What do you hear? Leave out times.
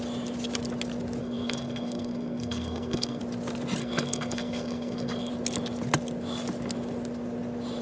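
Hands lacing paracord through the metal grommets of a canvas rifle cheek rest, making scattered light clicks, clinks and rustles as the cord is pulled through and tightened. A faint steady low hum runs underneath.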